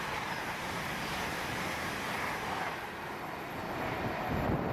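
Passenger train coaches rushing past close at speed, a steady rush of wheels on rail and moving air. The last coach clears about three seconds in and the rush dies away into wind noise on the microphone.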